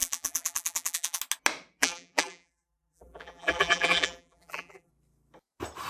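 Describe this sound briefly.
Hand tools working a wooden axe handle: a few faint clicks.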